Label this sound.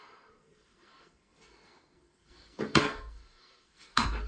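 handling knocks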